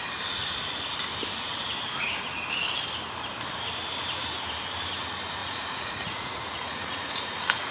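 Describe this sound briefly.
Drive motors of a 1:16 RC Komatsu PW180 wheeled excavator whining steadily.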